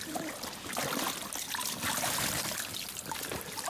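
Pool water splashing and trickling as a wet Lagotto Romagnolo paddles and hauls herself out of a swimming pool, with a louder stretch of splashing about two seconds in.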